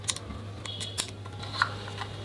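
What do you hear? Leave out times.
Plastic clicks and snaps of a toy airsoft pistol being handled: BBs pushed into its plastic magazine and the magazine slid into the grip.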